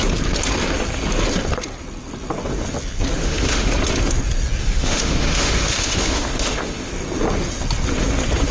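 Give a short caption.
Mountain bike descending a dirt and rocky trail: tyres running over dirt and loose gravel, with frequent rattles and knocks from the bike over bumps, and wind buffeting the microphone.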